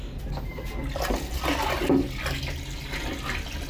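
Water running steadily from a hose into a plastic drum as the drum fills.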